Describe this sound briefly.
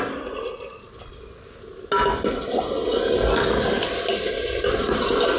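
Aluminium cooking pot of chicken curry being handled on a wood-fired chulha: the metal lid lifted off and set back, a spoon scraping and stirring in the pot, and several sharp metal clanks.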